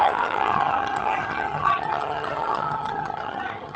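Several men shouting and calling over one another during play on a football pitch, fading near the end.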